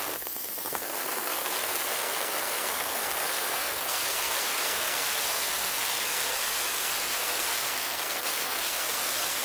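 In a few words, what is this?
stone cutter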